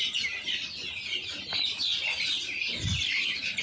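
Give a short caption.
A large flock of young chickens, several hundred growing chicks, peeping and cheeping all at once in a dense, unbroken high-pitched chorus.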